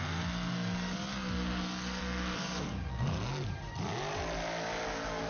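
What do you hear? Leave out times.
Mega truck engine revving hard through a mud pit.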